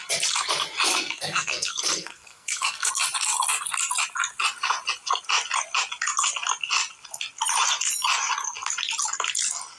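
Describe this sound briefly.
Close-miked eating sounds of mutton curry and rice eaten by hand: wet chewing, smacking and squishing as a rapid, irregular stream of clicks, with a few short pauses.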